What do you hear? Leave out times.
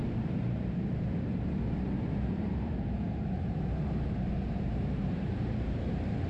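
Go-kart engine idling with a steady low rumble, heard from the driver's seat.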